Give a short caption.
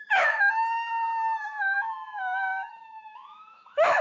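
A whippet–greyhound mix dog howling along with a police siren: about eight long, wavering howls with short breaks between them, loudest of all, over the siren's wail rising and falling slowly in pitch.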